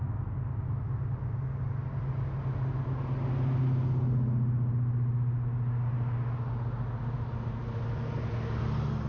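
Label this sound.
car engine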